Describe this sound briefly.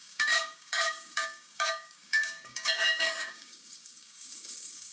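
Food sizzling in a hot frying pan.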